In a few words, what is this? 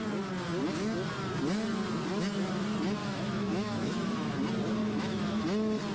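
motocross bikes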